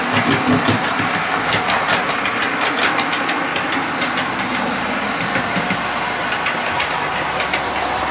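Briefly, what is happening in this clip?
Model trains running on the layout's track: a steady running noise from the locomotive motors and wheels, with clusters of rapid clicks as the wheels pass over rail joints and pointwork.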